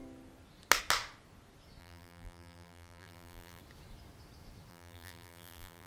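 Film score fading out at the start, then two quick sharp taps close together about half a second in, followed by faint room tone with one small click near the end.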